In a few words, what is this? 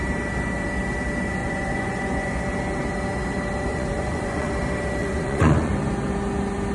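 hydraulic press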